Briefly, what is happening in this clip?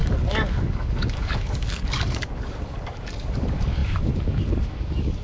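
Wind buffeting the microphone on a small boat at sea, a steady low rumble.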